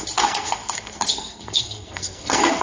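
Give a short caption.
Frontenis rally.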